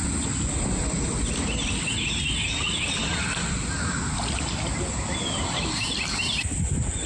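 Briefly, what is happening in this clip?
Birds calling and singing faintly from the wooded riverbanks, repeated short chirps and trills with the odd rising call, over a low steady rumble.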